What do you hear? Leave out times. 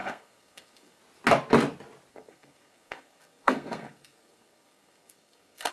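Hand stapler driving staples along the edge of a sheet of upholstery material.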